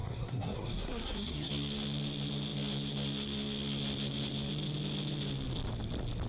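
DJI F450 Flame Wheel quadcopter's four brushless motors and propellers running at full power, recorded from a camera fixed to the frame: a loud, steady buzz with a high electric whine over it as the drone makes a short low hop off the grass and settles back. The motors begin to wind down at the very end.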